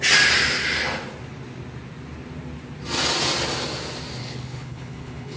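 A man's audible breathing while he holds a bodyweight windmill stretch: two breaths, the first starting sharply about half a second in, the second swelling and fading about three seconds in.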